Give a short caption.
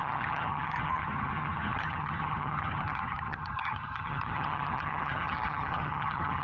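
Hurricane wind and rain buffeting a GoPro Hero 7's microphone: a steady rushing that swells and dips in gusts, with a crackle of raindrops hitting the camera.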